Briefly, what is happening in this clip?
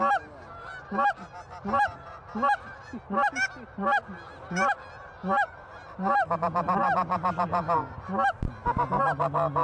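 Hunter blowing a Canada goose call, calling to an incoming flock of geese.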